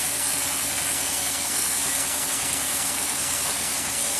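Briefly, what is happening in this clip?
Large vertical bandsaw mill running with a steady machine hum, its blade sawing lengthwise through a big teak log.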